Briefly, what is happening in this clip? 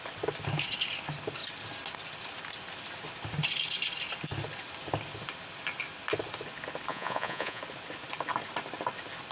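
Rubber grout float scraping and tapping across marble tile as grout is worked into the joints: irregular short scrapes with many small clicks, and a few louder swishes.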